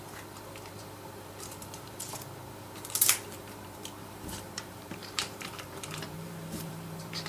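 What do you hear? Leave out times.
Hands packing and pressing shredded raw cabbage into a plastic bucket.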